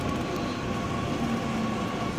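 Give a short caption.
Seoul Subway Line 9 electric train running, with a steady rumble and a motor whine that slowly falls in pitch as the train slows on its approach to the next station.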